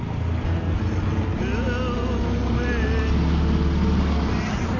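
Dinghy's outboard motor running steadily under way, a constant low drone with water and wind rushing past. A voice is heard briefly.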